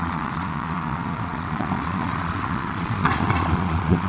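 Street traffic on a city road: a car driving past, heard as a steady low rumble of engine and tyre noise.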